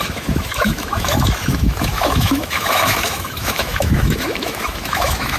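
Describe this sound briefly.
Otters splashing and moving about in shallow pool water: irregular sloshing and splashes with soft knocks.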